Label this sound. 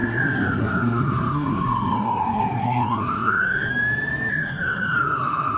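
siren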